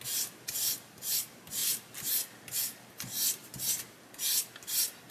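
Worn 400-grit sanding stick stroked over a brass photo-etch fret, a steady rhythm of about two scratchy strokes a second. It is scuffing the etched parts to clean them and give the etch primer a key.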